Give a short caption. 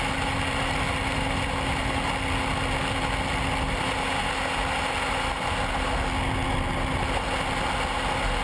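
Motorcycle riding at a steady cruising speed: a constant engine drone under steady wind rush on the camera's microphone.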